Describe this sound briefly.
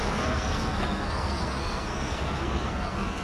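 Several 4WD electric RC racing cars running on a track, their motors whining up and down in pitch as they accelerate and brake, over a steady background noise.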